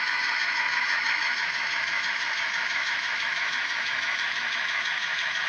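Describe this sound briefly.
N scale model diesel locomotives, an Atlas GP39-2 and GP38-2 running as a pair, rolling along the track with a steady whir of their motors and gears and a fine rattle of wheels on rail. The sound eases a little as they move away.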